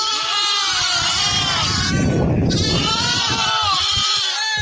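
A crowded flock of lambs and goat kids bleating, with many calls overlapping all the time.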